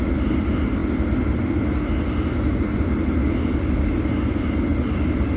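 Steady low background rumble with a faint, steady high-pitched whine over it.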